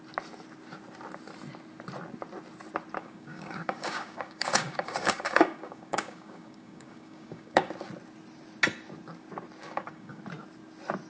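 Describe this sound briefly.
French bulldog puppy gnawing a chew stick: irregular crunching and clicking of teeth on the stick, coming in bunches with pauses between, over a faint steady hum.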